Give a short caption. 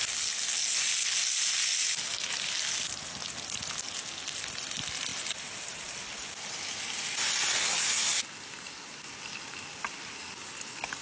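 Salmon steaks sizzling on a hot flat stone over wood embers, in spells of hissing that come and go.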